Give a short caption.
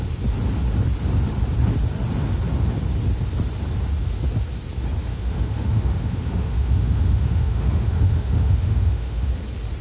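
Wind buffeting the microphone outdoors.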